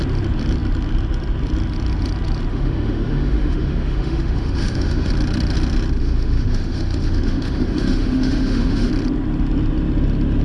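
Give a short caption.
Car engine and road noise while driving slowly in a queue.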